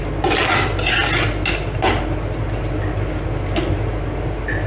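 A spoon stirring and scraping chopped ginger, garlic and shallots around an earthenware clay pot as they sauté in butter. There are a few distinct scrapes in the first two seconds, then softer stirring with a single click nearly four seconds in, over a low steady hum.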